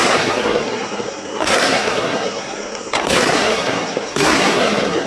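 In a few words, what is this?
firework cake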